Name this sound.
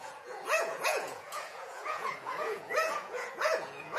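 dog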